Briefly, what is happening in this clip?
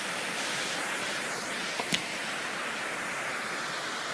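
Steady rushing noise of running water, even throughout.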